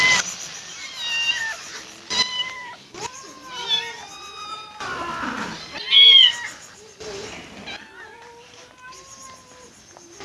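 Hungry cats and kittens meowing over and over, a string of short, bending calls, the loudest about five and a half seconds in.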